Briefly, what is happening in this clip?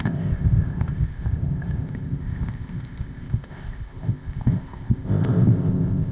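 Underwater sound picked up by a submerged camera: low rumbling water noise with scattered sharp clicks and pops.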